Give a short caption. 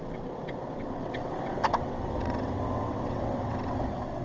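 Steady engine and road noise of a car driving, heard from inside the cabin.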